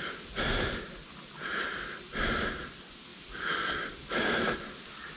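A person breathing heavily, one loud breath about every second.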